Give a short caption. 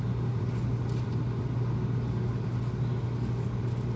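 A steady low hum runs under a few faint clicks of a knife paring a chayote.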